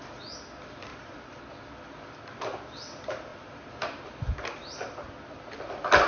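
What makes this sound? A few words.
toy truck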